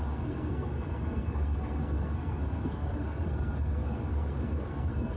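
Jet airliner's cabin noise in flight: a steady low rumble of the engines and rushing air, heard from inside the passenger cabin.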